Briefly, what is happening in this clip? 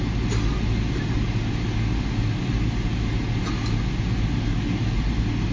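Steady low rumble and hum inside a Boeing 787 Dreamliner cabin with the engines running during taxi.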